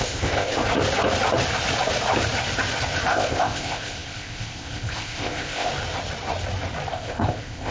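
Thick onion-and-spice masala sizzling in oil in a metal kadai, with a spatula stirring and scraping it across the pan bottom in irregular strokes. The masala is being roasted until it releases its oil, almost done.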